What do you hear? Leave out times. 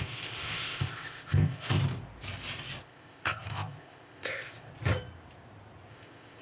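A hammer tapping a small nail to punch a starter hole in a thin tinplate can lid resting on a wooden board.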